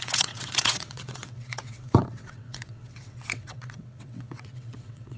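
A Pokémon card booster pack's foil wrapper crinkling and tearing open in the first second, followed by faint rustles and clicks as the cards are handled, with a single knock about two seconds in.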